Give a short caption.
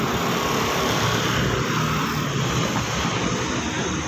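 Vehicle passing on a city street.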